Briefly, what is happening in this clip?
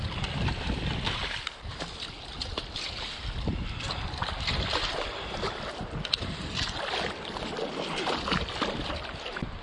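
Wind buffeting the microphone over shallow surf, with water splashing as a hooked bluefish thrashes at the surface close by.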